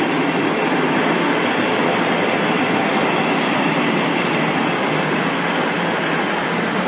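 First Great Western Class 158 diesel multiple unit running past along the platform: the diesel engines and the wheels on the rails make a steady, even noise.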